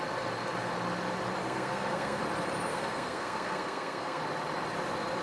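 Iveco Stralis truck running steadily on the move: an even engine drone with road noise and a faint thin high whine, without any change in pitch or level.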